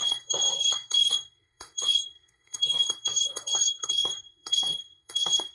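Piezo buzzer of an Arduino bell-timer board giving about a dozen short, high-pitched beeps at uneven intervals, each starting and stopping with a click.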